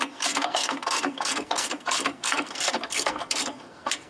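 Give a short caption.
Hand ratchet wrench clicking fast and steadily as it is worked, in long runs that stop briefly a few times.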